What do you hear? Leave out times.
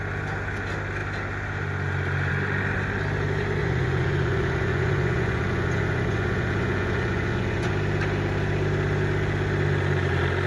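Kubota compact tractor's diesel engine running steadily at low speed.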